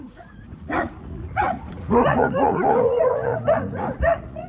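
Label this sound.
dogs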